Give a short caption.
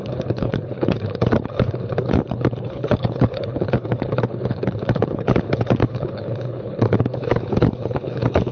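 Mountain bike rattling and clattering over rocky dirt singletrack, heard through an action camera riding on the bike or rider. Constant knocks from the rough ground, with tyre and wind noise underneath.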